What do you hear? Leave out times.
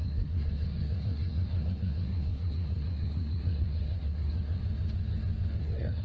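Steady low rumble of a vehicle driving along a dirt road, heard from on board, with no change in pace.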